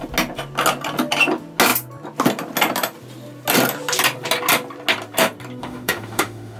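Steel parts of an antique trap, its jaws, frames and springs, clicking and clanking against each other and the metal bench as it is handled and reassembled. An irregular run of sharp metal clicks, the loudest about one and a half seconds in.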